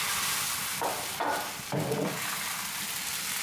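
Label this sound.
frying batter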